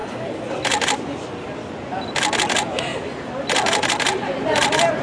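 Camera shutters firing in four quick bursts of rapid clicks over a few seconds, the rattle of photographers shooting in burst mode, over a murmur of voices.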